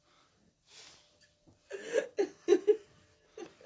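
A person laughing in a run of short bursts about one and a half seconds in, after a breathy intake of breath, with a couple more laughs near the end.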